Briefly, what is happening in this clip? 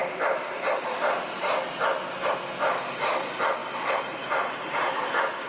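Three-rail O-gauge model trains running on their track.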